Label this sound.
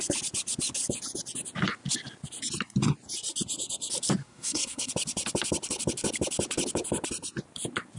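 cotton swab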